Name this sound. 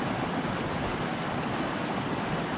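creek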